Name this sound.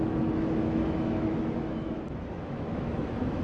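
jet engine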